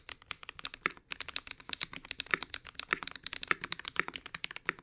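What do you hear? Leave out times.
Fast typing on a mechanical keyboard with stock RAMA Duck switches, unlubed as shipped, in an Ikki68 with a polycarbonate plate.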